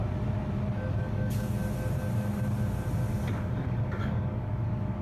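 Metro train saloon doors closing: the intermittent door-closing warning beeps start about half a second in while the doors shut with a loud hiss, ending in a thud about three seconds in and a second knock just after, over the train's steady hum.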